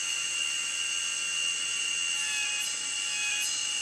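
Forest insects droning in a steady high-pitched chorus, several held tones layered together.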